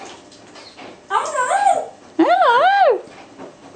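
Congo African grey parrot giving two loud warbling calls, each wavering up and down in pitch, the second just after the first.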